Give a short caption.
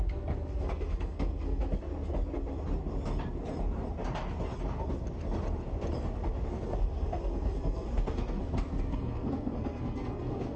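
Passenger train running on the rails, heard from inside its cars: a loud, steady low rumble from the running gear, with frequent clicks and rattles through it.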